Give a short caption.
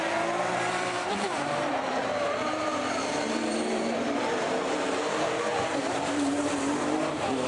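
Several rallycross cars racing, their engines revving hard, with pitches rising and falling through gear changes and overlapping one another.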